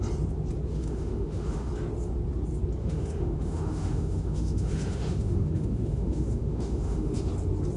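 Wheel bearing being hand-packed with grease: gloved hands press and roll it through a palmful of grease, giving faint squishing, rubbing and small clicks of the rollers over a faint steady hum.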